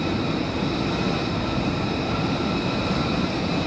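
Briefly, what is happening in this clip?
Fighter jet engines running on the flight line.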